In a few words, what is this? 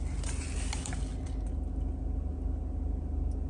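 car engine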